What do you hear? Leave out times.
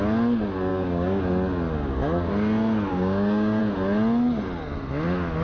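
Ski-Doo snowmobile's 850 two-stroke engine revving up and down as the throttle is worked through deep powder.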